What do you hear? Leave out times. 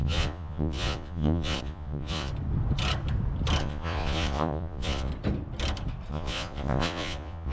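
Ratchet chain binder being cranked to tighten a tie-down chain on a trailer.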